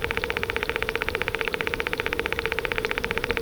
Utena, Lithuania, underwater machanica
hydrophone recording in the swamp. have no idea about the source of the sound. and even there you can hear the sound of traffic:)